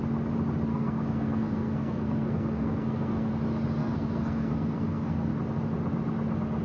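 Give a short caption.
Steady road and engine noise heard inside the cab of a truck driving on a highway.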